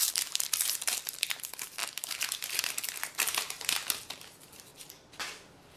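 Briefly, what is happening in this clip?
Crinkling and tearing of a Magic.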